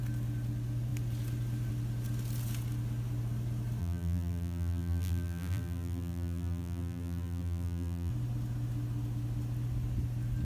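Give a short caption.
A steady, loud, low mechanical hum that holds one pitch throughout, with a few faint clicks over it.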